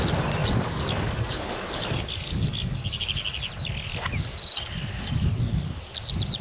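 Small songbirds singing: many quick high chirps and fast trilled runs of notes, over a steady low rumble.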